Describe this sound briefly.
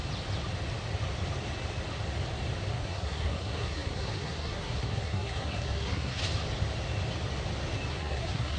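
Diesel freight locomotive approaching slowly, its engine a low steady rumble growing gradually louder.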